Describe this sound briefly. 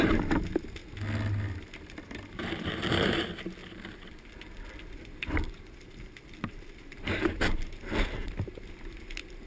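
Underwater sound through a diving camera's housing: a steady low hum, broken several times by sudden loud knocks and washes of noise.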